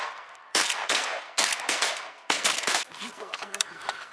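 Several hunters' shotguns firing a rapid volley: about five sharp shots in the first three seconds, some close together, each trailing off in an echo.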